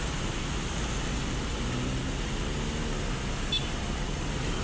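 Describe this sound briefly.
Traffic at close range: many motorcycle and car engines running together in a steady, dense rumble.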